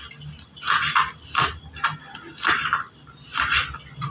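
Kitchen knife slicing green beans and tapping down on a plastic cutting board: five separate cuts, about one a second.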